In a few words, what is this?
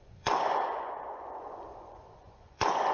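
pistol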